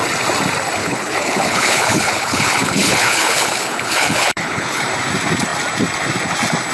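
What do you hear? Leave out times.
Wind buffeting the microphone, gusting unevenly, over the rushing and splashing of water at the bows of sailing dinghies passing close by.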